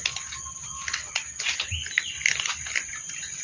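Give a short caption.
A steady high-pitched insect drone with birds chirping, over scattered sharp clicks and crunches of cats chewing dry kibble close by.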